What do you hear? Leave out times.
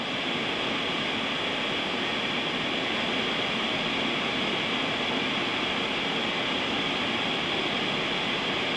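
Automatic car wash gantry working over the car, heard from inside the cabin.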